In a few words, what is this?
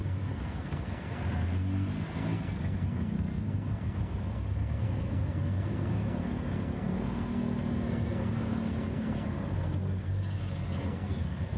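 vehicle engine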